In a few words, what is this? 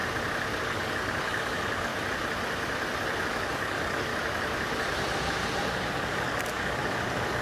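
locomotive horn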